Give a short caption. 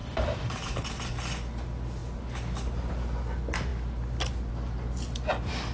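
Small scattered clicks and taps of a screwdriver being worked at the screw holding the PE sensor inside an Epson 8550 printer.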